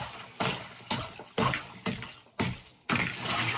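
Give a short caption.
A hammer chopping and breaking the ice floating in a chest-freezer ice bath.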